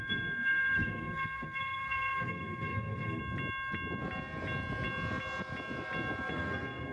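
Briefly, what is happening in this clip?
CSX intermodal train approaching slowly, its diesel locomotives rumbling low.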